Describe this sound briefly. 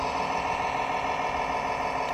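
Diesel engine sound from a radio-controlled MAN truck's sound module, running steadily with small rises and falls in revs as the truck pulls a loaded tipper trailer.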